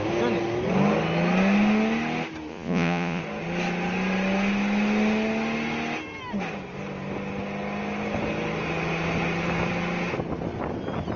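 The open-top FJ Cruiser's six-cylinder 4.5-litre non-turbo petrol engine accelerating hard. Its pitch climbs through each gear, with upshifts about three seconds in and again about six seconds in, then holds steady before dropping off near the end.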